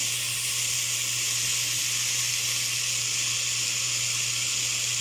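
Diced vegetables sizzling in hot oil in a pot: a steady frying hiss with a low hum beneath it.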